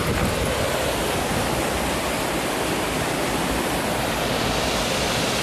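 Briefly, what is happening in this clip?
Creek rushing over a small rocky cascade as a steady wash of water.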